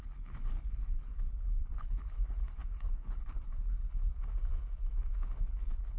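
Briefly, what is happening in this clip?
Wind rumbling on the microphone of a camera carried by a moving skier, with the hiss and scrape of skis running over packed, tracked snow.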